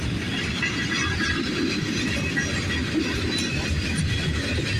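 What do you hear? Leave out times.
Freight cars of a mixed manifest train (tank cars, a flatcar and covered hoppers) rolling past close by: a steady, mostly low rumble of steel wheels on the rails, with scattered rattling from the cars.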